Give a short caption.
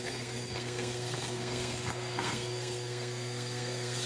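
Bissell vacuum running steadily through its crevice tool, with a steady motor hum and high whine, while gritty debris crackles and rattles up the hose.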